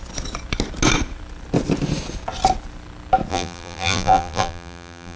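Light knocks and clatter of small hard objects being handled and set down: a dozen or so sharp taps in uneven clusters, with a brief scrape around one and a half seconds in.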